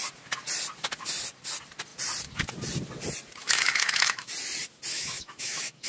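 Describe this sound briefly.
Aerosol spray can of primer hissing in many short stop-start bursts as it coats a motorcycle's spoked wheel rim. A few dull knocks come as the wheel is turned by hand.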